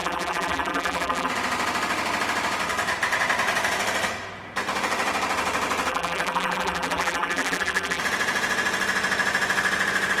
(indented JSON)
{
  "title": "Antoniusschacht, Zürich, Schweiz - Tunnelbau S-Bahn",
  "date": "1987-05-11 16:06:00",
  "description": "Menzi Muck nah\n1987",
  "latitude": "47.37",
  "longitude": "8.56",
  "altitude": "430",
  "timezone": "Europe/Zurich"
}